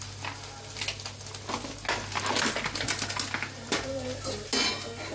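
Kitchen handling noises: scattered sharp clicks and knocks, the loudest near the end, over a steady low hum.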